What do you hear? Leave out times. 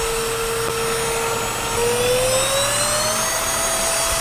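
Greenote GSC40 cordless stick vacuum running on low-pile carpet at its low speed, with a steady motor whine.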